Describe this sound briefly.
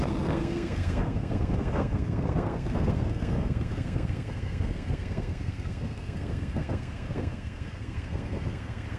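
BMW 850 GS motorcycle engine running at road speed under wind and road noise, with brief thumps scattered through.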